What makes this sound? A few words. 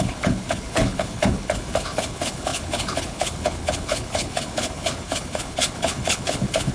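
paintbrush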